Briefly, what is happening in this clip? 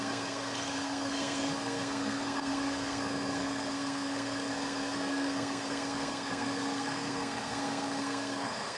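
Steady electric motor hum holding one pitch.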